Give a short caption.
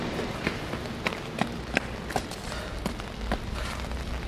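Steady rain on wet pavement, with scattered sharp ticks.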